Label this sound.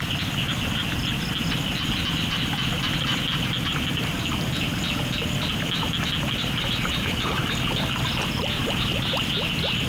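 frogs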